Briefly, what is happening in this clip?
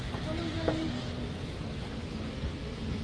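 Street ambience: indistinct chatter of passers-by over a steady low rumble.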